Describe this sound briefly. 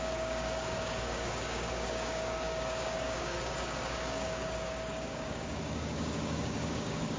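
Wheel blast machine for propane cylinders running.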